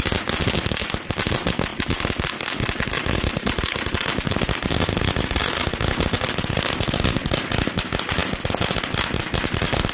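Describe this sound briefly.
A 1000-shot firecracker string (Fireevent / Red Lantern Celebration Cracker) going off: a dense, rapid, continuous crackle of bangs.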